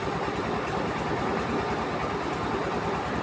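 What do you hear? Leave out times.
Mobile rice mill running: a diesel engine and its belt-driven rice huller and polisher running steadily, a fast even pulsing with a constant mechanical rattle and a faint high whine on top.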